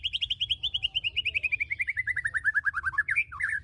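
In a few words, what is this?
shama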